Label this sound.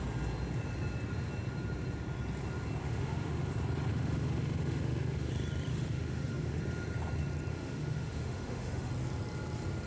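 engine rumble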